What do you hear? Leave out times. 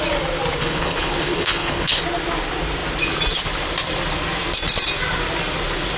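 Eggs being cracked on the rim of a metal kadhai of boiling Maggi noodles: two sharp taps.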